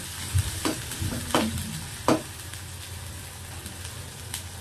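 Onion-tomato masala sizzling in oil in a kadai, with a metal spatula stirring it and knocking against the pan several times, loudest in the first half.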